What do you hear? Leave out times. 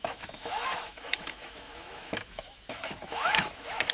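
Mercedes W202 C-class seatbelt webbing sliding out of and winding back into its freshly re-tensioned retractor, in short zipping slides with scattered clicks.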